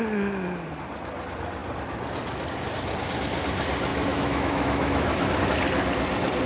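Outboard motor of a small center-console boat running at low speed as it pulls away, under a hiss of wind and wake water that grows steadily louder.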